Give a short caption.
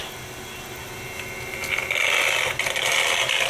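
Fluke 200FP filter probe for tracing telephone wires, its tip rubbed along the terminals of a 66 punch block.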